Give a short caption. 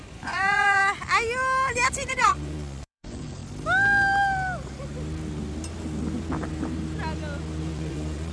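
A jeep's engine runs steadily while riding over beach sand.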